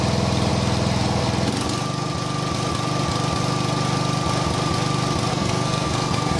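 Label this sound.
lawn mower engine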